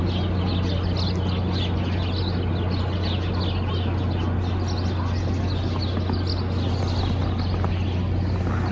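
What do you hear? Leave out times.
Outdoor city ambience: a steady low machine hum, with many small high chirps like a flock of small birds chattering.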